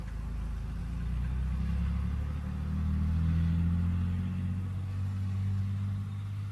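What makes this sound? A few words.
bus engine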